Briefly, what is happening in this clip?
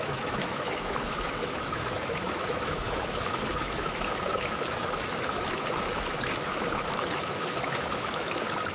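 Shallow river flowing fast over stones and spilling over a low rock ledge.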